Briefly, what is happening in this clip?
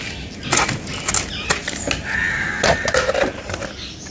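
Crows cawing, mixed with sharp knocks and scrapes from plastic flower pots and potting soil being handled.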